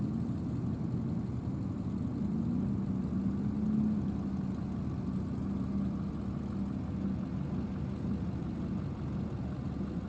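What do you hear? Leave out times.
Engine of a lifted Dodge mud truck running at low, steady revs as the truck rolls slowly on its big mud tyres.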